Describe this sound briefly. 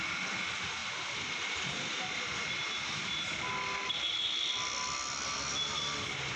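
Road traffic noise: a steady wash of vehicle sound.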